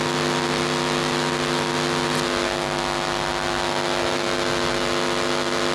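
Steady electrical mains hum, a buzzy tone of several evenly spaced pitches over a faint hiss, from the recording's sound system during a pause in speech.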